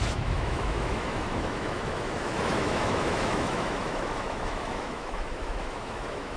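Ocean surf washing on a shore, a steady rush that slowly fades. A few faint clicks die away right at the start.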